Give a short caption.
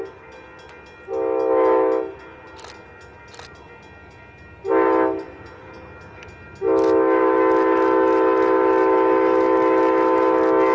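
Amtrak GE Genesis diesel locomotive's air horn sounding the grade-crossing signal: two long blasts, a short one.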